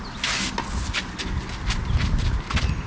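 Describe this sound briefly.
A tennis rally on a clay court: sharp pocks of racket strikes and ball bounces.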